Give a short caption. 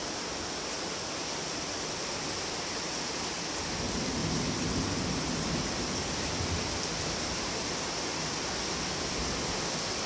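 Steady night rain falling on city rooftops and a wet street, an even hiss.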